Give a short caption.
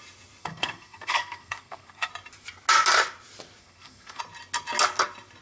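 Scattered clinks, knocks and scrapes of hard objects as hand tools and ceramic floor tiles are handled, set down and scraped.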